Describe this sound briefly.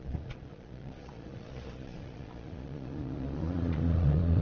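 Freight train passing close by on the adjacent track, heard through a carriage window: its wagons rumble and knock past.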